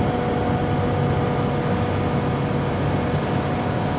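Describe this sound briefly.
Airliner cabin sound: a steady hum and rush with a constant whine from the aircraft's engines and air systems, heard from inside the cabin at a window seat.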